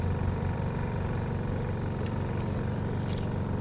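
Small engine on a bowfishing boat running at a steady idle, with a few light clicks near the end.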